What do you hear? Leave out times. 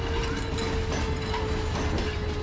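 A train rolling along the track: a steady rumble with wheels clacking over the rail joints.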